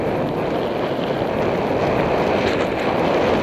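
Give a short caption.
Mountain bike rolling fast down a dirt and gravel trail.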